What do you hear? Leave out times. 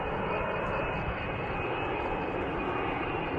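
Xian Y-20 four-engined transport jet flying low overhead.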